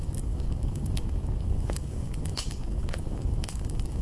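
Campfire crackling: a low, steady rumble with irregular sharp pops scattered through it.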